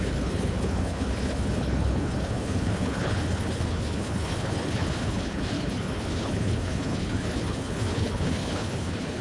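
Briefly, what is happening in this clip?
Freight train of tank wagons rolling past: a steady rumble of steel wheels on the rails.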